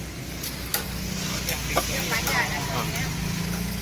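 An engine running steadily with a low, even drone, with people talking in the background and two short knocks about one and two seconds in.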